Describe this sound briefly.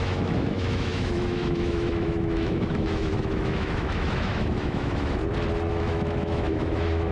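Sport motorcycle's engine running at cruising speed under heavy wind noise on the microphone, its pitch dipping and rising again a few times with the throttle.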